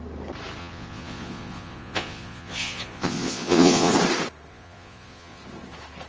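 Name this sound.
snow crunching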